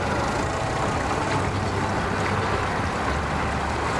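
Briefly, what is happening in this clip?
Suzuki 150 four-stroke outboard motor running at idle as the boat creeps along slowly: a steady low engine hum, with a few faint clicks.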